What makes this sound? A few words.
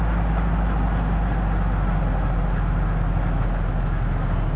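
vehicle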